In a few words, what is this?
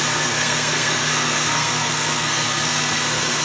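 air compressor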